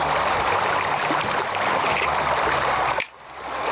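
Floodwater rushing and splashing as the camera moves through it, with a steady low hum underneath. The sound cuts off suddenly about three seconds in and then swells back up.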